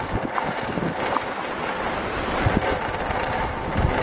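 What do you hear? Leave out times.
Wind and rushing water on the deck of an IMOCA 60 racing yacht under sail.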